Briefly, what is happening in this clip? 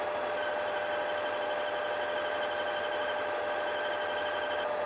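Metal lathe running.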